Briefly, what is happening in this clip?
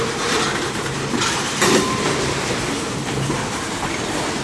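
Freight cars rolling past close by: a steady rumble of steel wheels with clickety-clack over rail joints and a few brief wheel squeals.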